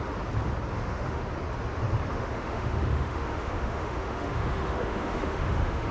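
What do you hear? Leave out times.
Steady rush of moving river water mixed with wind buffeting the microphone, as kayaks head down the river.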